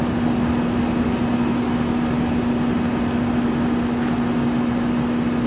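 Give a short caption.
Steady mechanical hum with one constant low tone over an even rushing noise, unchanging throughout.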